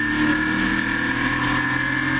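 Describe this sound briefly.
Porsche Spec Boxster's flat-six engine heard from inside the race car's cabin, under hard racing load. The revs climb and drop again and again.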